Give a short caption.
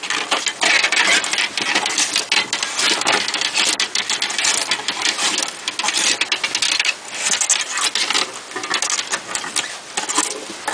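Steel return spring of an easy-start chainsaw recoil starter being wound by hand, coil by coil, into its plastic guide: a steady stream of small irregular clicks and scratches as the coils slip against each other and the plastic, with the rustle of work gloves.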